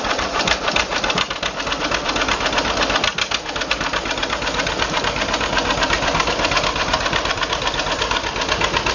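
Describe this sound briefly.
1949 John Deere A tractor's two-cylinder gas engine running steadily, with a rapid, even beat.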